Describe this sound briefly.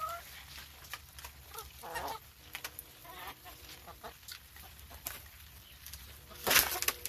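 Hens clucking in short, wavering calls while they feed, with scattered sharp taps.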